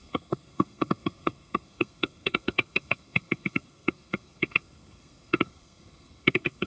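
A run of short, low whitetail deer grunts, with uneven spacing and a pause about four and a half seconds in. Near the end they pick up again in a fast, steady series, the rapid tending-grunt pattern of a rutting buck.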